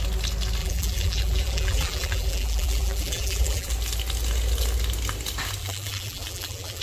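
Water running from a garden hose and splashing onto wet soil and plants, a steady crackle of small splashes. A low rumble underneath drops away about five seconds in.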